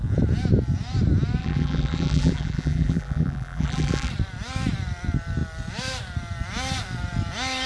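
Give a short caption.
CEN Fun Factor ST radio-controlled truck's small engine revving, its pitch rising and falling again and again with the throttle as it is driven.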